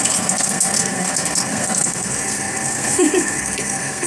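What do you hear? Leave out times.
A steady hum with many small clicks, taps and rustles of handling throughout.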